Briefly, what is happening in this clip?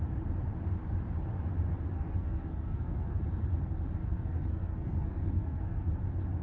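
Steady road and tyre noise heard inside the cabin of a Tesla electric car cruising at highway speed, a constant low rumble with a hiss of air over it.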